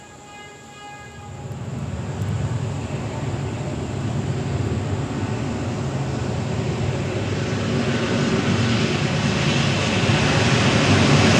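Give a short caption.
Norfolk Southern freight train led by GE diesel locomotives (C40-9W and ES40DC) approaching and passing.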